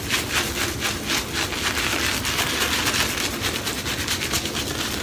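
Boar-bristle shaving brush swirled and scrubbed on shaving soap to load it with lather: faint, rapid scratchy strokes, about three or four a second.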